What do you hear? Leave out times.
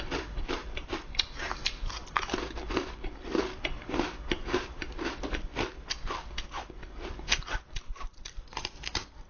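Crisp caramelised biscuits being bitten and chewed: a close, dense run of sharp crunches, easing briefly now and then.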